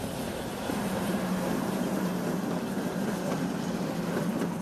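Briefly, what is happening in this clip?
A two-car Tatra T3SUCS tram set passing close by: steel wheels rumbling and clacking on the rails.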